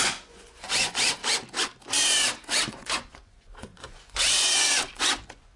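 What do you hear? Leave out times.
Cordless drill driving screws into wood, in several short bursts of motor whine.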